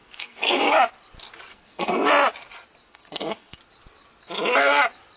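An Alpine/Nubian cross doe bleating while giving birth: four separate pitched bleats, about a second and a half apart, the third one shorter than the others.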